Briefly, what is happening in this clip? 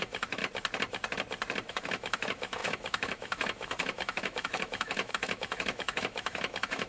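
Nintendo horse-racing toy's plastic crank mechanism turned by hand, giving a rapid, continuous clicking as the four horses advance down the track.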